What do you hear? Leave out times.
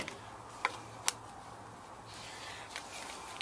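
Plastic PVC pipe and fittings of a homemade hand pump clicking and knocking as they are handled and fitted together: scattered sharp taps.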